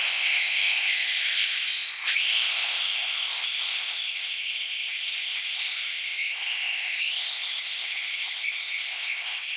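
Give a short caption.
Cordless angle grinder with a cutoff wheel cutting through steel chicken wire.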